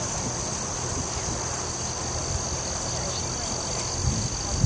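Steady high-pitched insect chorus, with a low rumble underneath that grows louder near the end.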